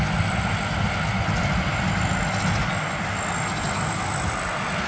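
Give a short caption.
Tracked rice combine harvester running as it harvests: a steady engine drone with a thin high whine that drifts in pitch.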